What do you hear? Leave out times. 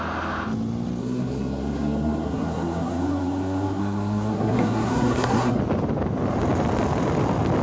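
Car engine running at a steady pitch.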